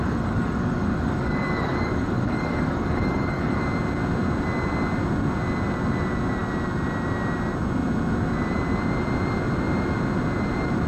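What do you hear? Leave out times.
Electric motor and propeller of a Bixler RC foam plane in flight, a thin steady whine over rushing air noise. The whine's pitch wavers a little.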